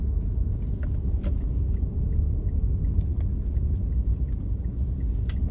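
Steady low road rumble of a moving car heard inside the cabin, with a few light clicks scattered over it.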